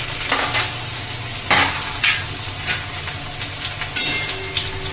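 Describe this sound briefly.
Sliced onions sizzling in hot oil in a metal kadai as they are tipped in and stirred.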